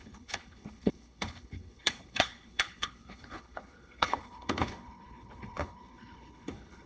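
A run of sharp plastic clicks and knocks from the detergent dispenser on the inside of a dishwasher door as a detergent pod is set in the cup and the lid is snapped shut. About halfway through, a faint steady high tone starts and holds for about two seconds.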